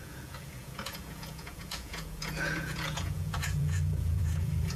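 Small brush scrubbing muck out of a turntable's plastic tonearm-lift spring mechanism: a string of small irregular ticks and clicks. A low steady hum comes in about two seconds in and grows louder.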